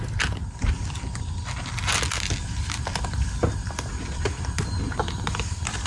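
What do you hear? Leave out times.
Cats eating dry food: irregular small crunches and clicks.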